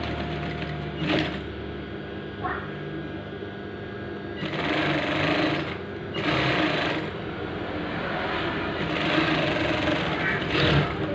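Industrial sewing machine stitching fabric in several short runs, louder during each run, with a sharp click about one and a half seconds in and another near the end.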